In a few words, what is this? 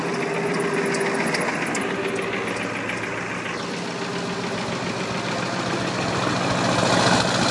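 diesel engine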